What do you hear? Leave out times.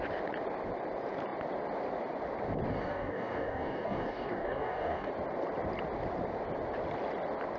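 Steady rushing of a fast river current flowing past the bank.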